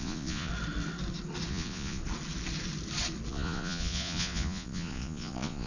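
Thin plastic bag of chili paste crinkling and rustling in the hands as the paste is squeezed out, with soft wet squishing.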